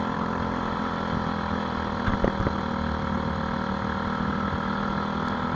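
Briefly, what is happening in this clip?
Briggs & Stratton LO206 single-cylinder four-stroke kart engine running steadily at racing speed, heard close up from on board the kart. Its pitch dips slightly a couple of times through the corners, and there are a few brief knocks.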